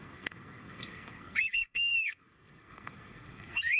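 Wigeon whistle call, blown loud and close: two sets of three whistled notes, two short and one longer, about two seconds apart, imitating the whistle of drake wigeon to call a flock in.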